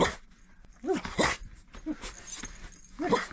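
A black-and-white collie-type dog vocalising in about four short, separate calls of rising and falling pitch, somewhere between yips and whines.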